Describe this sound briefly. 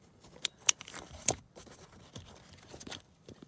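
Sharp plastic clicks and scraping from a Toyota Prius V rear seat belt buckle's latch mechanism as its spring is worked off by hand.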